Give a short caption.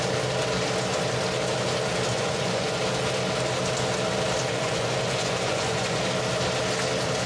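Beef, onion and broccoli frying in a stir-fry pan: a steady sizzling hiss with a few faint pops, over a steady low hum.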